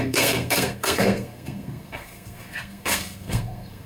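A deck of cards being shuffled by hand. There are several quick card snaps and rustles in the first second or so, then two more about three seconds in.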